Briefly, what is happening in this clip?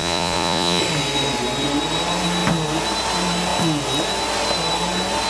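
Bagless upright vacuum cleaner switched on with a click.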